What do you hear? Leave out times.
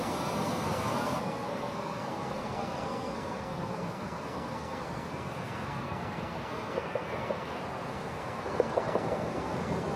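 Steady vehicle and traffic noise, a continuous engine rumble.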